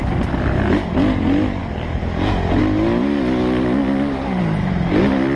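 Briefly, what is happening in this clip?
Suzuki motocross bike's engine, heard from the rider's helmet camera, revving hard and repeatedly climbing and dropping in pitch as the rider accelerates, shifts and backs off over the dirt track.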